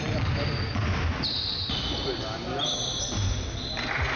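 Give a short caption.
Sound of an indoor basketball game in a gymnasium: players' voices calling out over the ball bouncing on the hardwood court, echoing in the hall.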